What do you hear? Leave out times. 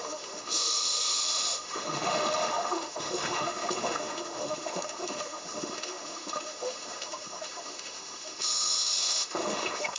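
Scuba regulator breathing, heard underwater.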